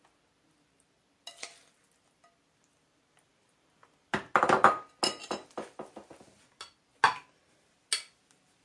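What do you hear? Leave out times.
A metal spoon clinking and scraping against glass dishes as sticky walnut mixture is spooned out. There are a few scattered clicks.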